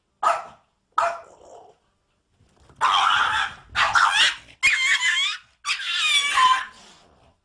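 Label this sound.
cat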